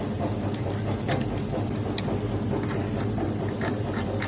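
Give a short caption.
Irregular small metallic clicks and scrapes of a hand tool working at the parts of an opened overlock machine, clearing out jammed thread and debris, over a steady low hum.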